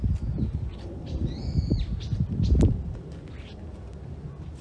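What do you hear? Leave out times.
Small birds calling.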